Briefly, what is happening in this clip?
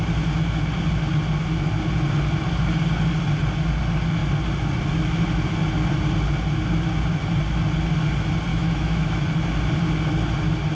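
Piper PA-25-235 Pawnee's six-cylinder Lycoming engine and propeller running at a steady, unchanging drone, heard from inside the cockpit.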